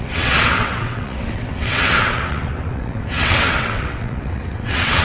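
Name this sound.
breathing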